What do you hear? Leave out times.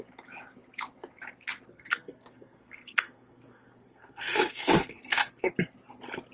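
Close-up eating sounds of spicy instant cup ramen: a person slurping noodles in three louder bouts spread through, with smaller wet mouth clicks and chewing in between.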